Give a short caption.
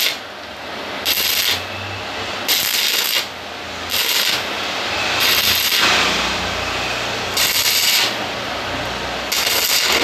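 Electric arc welding in short bursts on a chair's metal frame.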